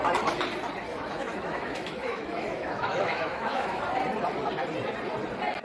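Chatter of several people talking over one another, a group of voices in a room.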